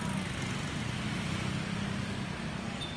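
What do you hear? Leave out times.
Small motor scooter engine running close by and fading as it moves away, leaving a steady wash of road traffic noise.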